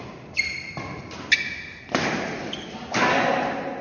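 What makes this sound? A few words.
badminton racket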